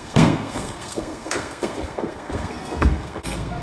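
Footsteps of people walking down a hallway, with one loud bang about a third of a second in and scattered knocks after it. A low steady hum comes in near the end.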